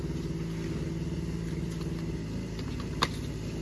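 An engine running steadily at an unchanging pitch, with one sharp tap about three seconds in.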